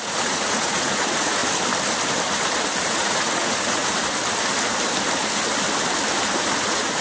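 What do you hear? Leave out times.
Steady rush of falling water from a waterfall and cascading stream.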